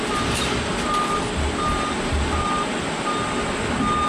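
Tow truck's reversing alarm beeping steadily, one short single-pitch beep about every three quarters of a second, over the low rumble of the truck's engine running.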